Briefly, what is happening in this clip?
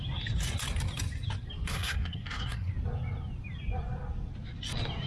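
Brick trowel tapping bricks into line against a level and handling mortar.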